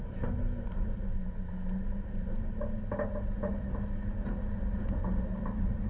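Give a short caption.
Toyota Tacoma driving on a rough dirt off-road trail: a steady low engine hum and rumble, broken by a few short knocks and squeaks from the truck over the bumps.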